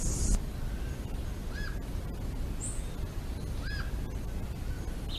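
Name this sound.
bird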